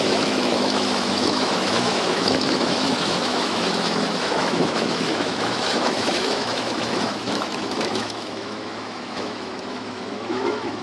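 Off-road 4x4's engine running as it drives through a river, with water rushing and splashing steadily around the vehicle. The rushing is louder in the first half and eases off about two-thirds of the way through.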